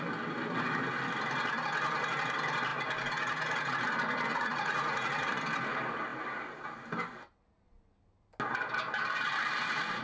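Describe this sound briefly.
Engine-like running sound from a 1/6-scale Armortek Panther model tank, loud and steady.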